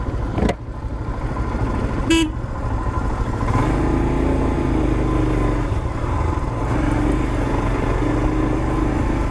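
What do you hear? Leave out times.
Royal Enfield Himalayan's single-cylinder engine running while riding over a rough dirt track, with wind noise on the microphone.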